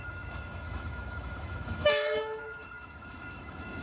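Train horn sounding one short blast about two seconds in, over the steady low rumble of a passing train and a thin steady high tone.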